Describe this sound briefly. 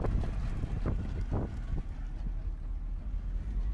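Tohatsu 70 hp outboard motor idling steadily, with its cooling-water tell-tale running.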